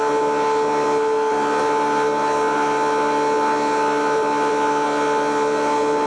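The boat's onboard machinery running steadily, a loud constant drone with a steady high whine over it and no change in pitch.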